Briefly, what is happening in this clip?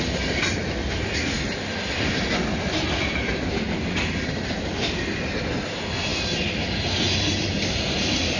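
Freight cars rolling past close by: a steady rumble of steel wheels on rail with repeated clicking as the wheels cross the rail joints.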